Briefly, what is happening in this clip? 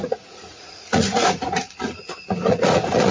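A hammer striking the wooden posts of a shed frame.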